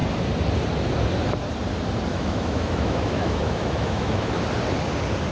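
Steady rush of sea water and wind, with a deep wind rumble on the microphone; there are no distinct events or changes.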